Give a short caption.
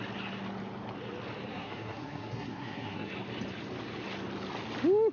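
Steady wind and water noise over a faint low hum.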